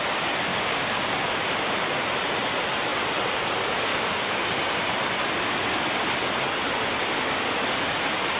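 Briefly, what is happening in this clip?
Small waterfall pouring into a pool below: a steady, even rush of falling water with no break.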